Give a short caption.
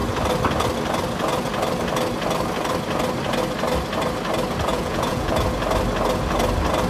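Heavy diesel engine of earthmoving machinery running steadily with a fast mechanical clatter.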